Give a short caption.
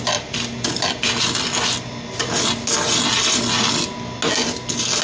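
Metal spoon stirring dry granulated sugar in a small pan, with irregular scrapes and light clinks of the spoon against the pan.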